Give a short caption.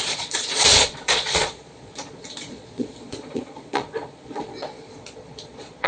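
Bottles, jars and plastic containers knocking and clinking against each other and the shelves as they are moved around inside an open refrigerator, in scattered clatters.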